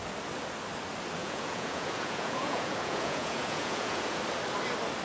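Steady noise of sea surf washing over the rocks of the shore.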